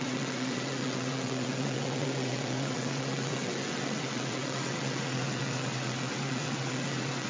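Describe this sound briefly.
Steady propeller-and-motor hum of a small aircraft in flight, over a constant rushing noise.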